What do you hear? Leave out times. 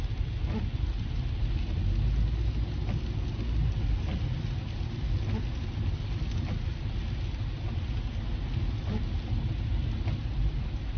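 Road noise heard inside a car driving on a rain-soaked freeway: a steady low rumble of tyres on wet pavement, with rain on the car.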